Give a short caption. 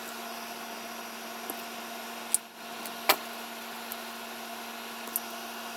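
Scissors snipping cardboard and small cardboard pieces being handled: scattered sharp snips and clicks at irregular intervals, over a steady low background hum.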